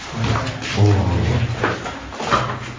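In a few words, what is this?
footsteps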